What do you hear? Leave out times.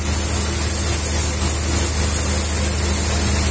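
Large band sawmill's machinery running with a loud, steady drone.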